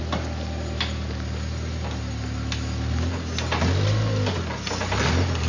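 Engine of a red front-loader tractor running steadily, then revving up and down a couple of times from about three and a half seconds in as the loader works.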